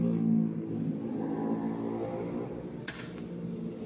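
A passing road vehicle's engine runs loud and fades. About two and a half seconds in, a star mine fires with a single sharp bang, throwing up stars fuelled with aluminium sawdust.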